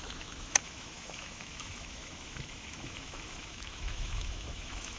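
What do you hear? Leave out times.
Small waves lapping quietly against a boat's hull.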